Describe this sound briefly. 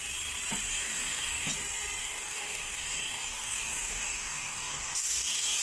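Hose-fed gas torch flame hissing steadily on a lead battery terminal post, with a couple of light knocks.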